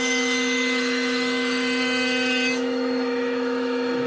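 Router running at full speed with a steady high whine while rabbeting an acrylic piece; the hissy cutting noise stops about two and a half seconds in, leaving the motor whining on its own.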